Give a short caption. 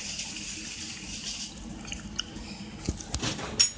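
A cat licking purée out of a bowl: quick wet licking and smacking with small clicks of tongue on the bowl.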